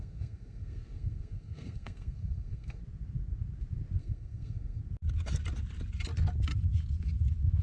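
Wood fire crackling in a clay-and-stone fireplace over a steady low rumble. From about five seconds in, the crackles and clicks get louder and denser, with knocks of firewood being handled.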